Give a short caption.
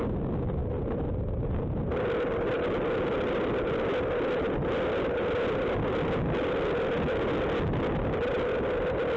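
Suzuki Burgman scooter running steadily at road speed, its engine hum mixed with a continuous rush of wind over the microphone.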